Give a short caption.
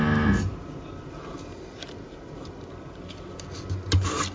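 Utility knife blade drawn along a steel ruler, scoring and cutting glossy cardboard: several short scratchy strokes.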